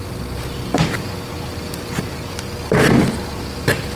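A few knocks and clatters from handling the cast-iron shift cover of a Ford Model A transmission: a single sharp tap about a second in, then a short cluster of knocks near three seconds and one more a second later.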